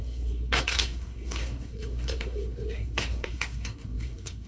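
Blue-dyed gym chalk block crunching and crumbling between the fingers: a quick, irregular run of sharp crackles and snaps, loudest about a second in, as the block gives way easily. A steady low hum runs underneath.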